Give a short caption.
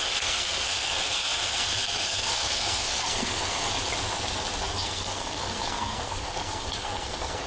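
Ground tomato paste sizzling as it goes into hot oil and ghee in a pan.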